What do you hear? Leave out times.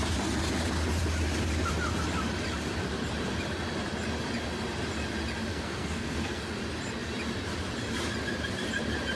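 Loaded coal train cars rolling past.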